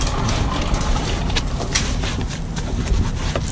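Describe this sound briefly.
Steady low rumble of wind on the microphone, with a few faint light clicks or rustles.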